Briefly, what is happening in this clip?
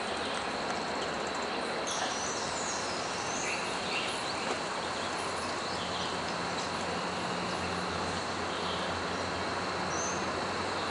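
Forest ambience: a steady insect drone under an even hiss, with runs of short, very high-pitched chirps and a few lower bird-like notes.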